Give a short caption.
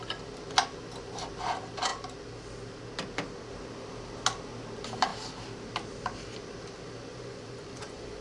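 Irregular metal clicks and small clatters of a 1911-style pistol's parts being handled and fitted by hand on a pistol stand.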